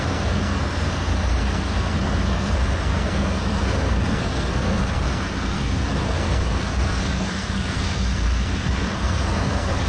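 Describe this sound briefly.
Steady rush of churning whitewater from an artificial standing surf wave, with a strong low rumble underneath.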